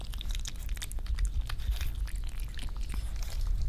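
A cat eating close to the microphone: a quick, uneven run of small wet chewing and mouth clicks.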